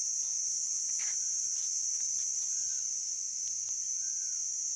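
Steady, high-pitched insect chorus. A short rising-and-falling call sounds four times, about every one and a half seconds.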